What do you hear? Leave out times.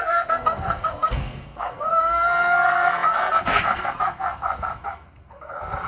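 Aseel chickens calling.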